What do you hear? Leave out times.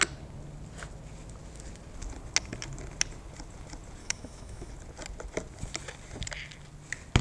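Small scattered clicks and scrapes of a Phillips screwdriver unscrewing the screws from a shoe's heel trap door.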